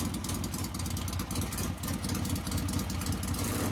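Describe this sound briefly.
1961 Harley-Davidson XLCH Sportster's Ironhead V-twin engine idling steadily, a quick run of exhaust pulses, freshly rebuilt and just put back together.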